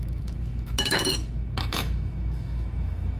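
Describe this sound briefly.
Small steel screws and a screwdriver clinking on the metal of an industrial sewing machine as the feed dog screws are taken out and the screwdriver is set down.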